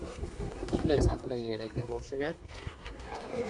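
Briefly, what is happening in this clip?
Indistinct voices of people talking in the background, with a low, uneven outdoor rumble underneath.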